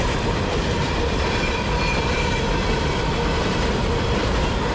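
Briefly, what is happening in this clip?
Long freight train of covered hopper cars, among them Canpotex potash hoppers, rolling past at speed: a steady rumble of steel wheels on rail, with a steady high tone over it.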